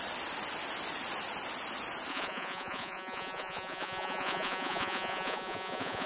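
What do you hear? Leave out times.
Water of a tall multi-tiered waterfall rushing steadily over rock.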